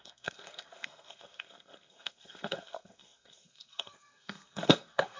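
A new set of plastic-wrapped brake pads handled and pulled out of a cardboard box: scattered rustling with knocks and clicks, the loudest about four and a half seconds in.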